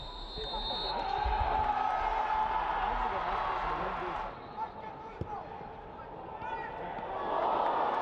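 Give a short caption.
Football match sound in a near-empty stadium: a mix of players' and spectators' voices.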